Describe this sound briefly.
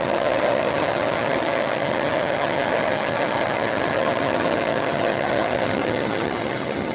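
Philips SL 202 washing machine running, its motor and drum making a loud, steady mechanical noise.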